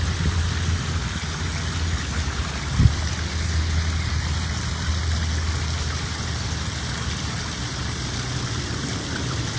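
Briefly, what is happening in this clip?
Small rock waterfall splashing into a backyard koi pond: a steady trickling rush of falling water over a low rumble.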